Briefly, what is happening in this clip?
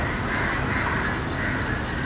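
A man breathing out hard through the mouth while doing slow push-ups on push-up bars.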